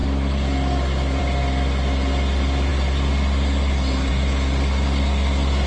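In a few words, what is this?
engine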